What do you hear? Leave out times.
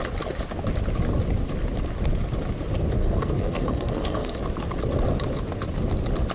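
Hooves of a ridden Icelandic horse and the horses around it moving briskly over a wet, muddy track, heard from the saddle. The hoofbeats make a dense, irregular patter over a steady low rumble.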